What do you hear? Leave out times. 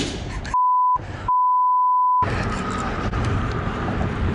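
A censor bleep.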